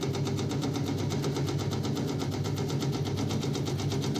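Motor-driven leaf-slicing machine running steadily while cutting leaves, with a rapid even beat of about a dozen strokes a second over a steady motor hum.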